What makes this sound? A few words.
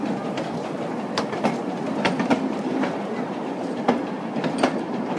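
steam train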